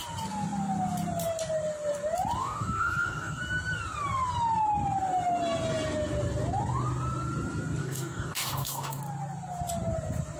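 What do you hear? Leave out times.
Siren wailing, its pitch rising quickly, holding briefly.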